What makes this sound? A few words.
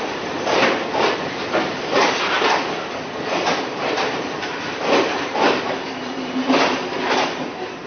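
train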